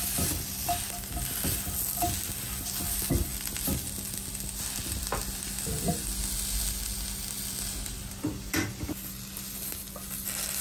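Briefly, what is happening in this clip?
Torn cabbage pieces sizzling as they dry in a nonstick pan without oil, stirred with tongs.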